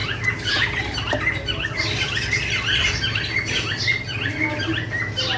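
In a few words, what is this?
cockatiel chick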